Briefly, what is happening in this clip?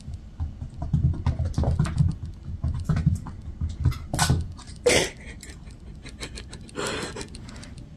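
A cat's paws and claws tapping and scrabbling on a hard wood-plank floor as it chases a wand toy: scattered sharp clicks with clusters of soft thumps.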